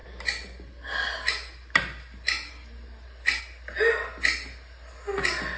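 A person making short, soft vocal sounds without words, several in a row about every half second to a second. There is a single sharp click about two seconds in.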